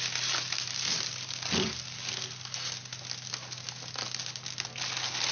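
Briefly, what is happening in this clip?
Blue protective plastic film being peeled off a 1/8-inch clear plexiglass panel and bunched up in the hand: a continuous crinkling and crackling with some tearing.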